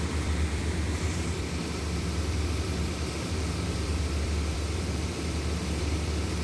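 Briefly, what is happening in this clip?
Diesel engine of a stopped passenger train idling: a steady low drone.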